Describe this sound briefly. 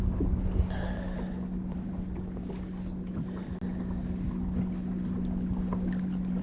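Steady low hum from the bass boat, with wind rumble on the microphone and scattered small clicks and rustles as a bass is unhooked in a landing net.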